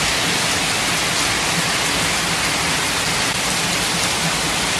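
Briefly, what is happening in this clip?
Heavy rain falling steadily, a dense even hiss of countless drops with the odd sharper drop hit standing out.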